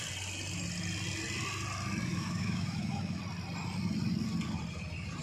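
Heavily loaded truck's diesel engine labouring under load on a steep climb, a steady low engine note that swells a little about three and a half seconds in.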